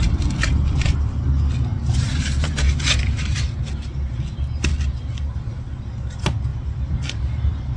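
A wooden form board and a brick being handled and set in place: light scraping and a few sharp knocks, the loudest just before six and a half seconds in, over a steady low rumble.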